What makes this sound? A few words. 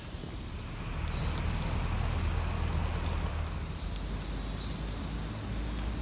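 crow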